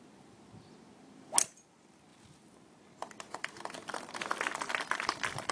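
A golf club strikes the ball on a tee shot: one sharp, loud crack about a second in. About a second and a half later, spectators' applause starts and builds, a dense run of claps that carries on to the end.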